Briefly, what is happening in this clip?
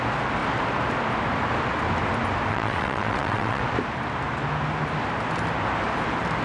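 Steady, even noise of road traffic, the tyres and engines of passing cars blending together, with low engine hums coming and going.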